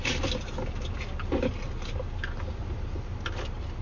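A low steady rumble with a few faint scattered clicks and a short knock about one and a half seconds in.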